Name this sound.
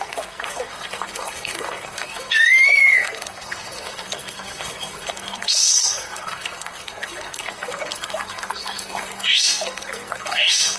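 bulbul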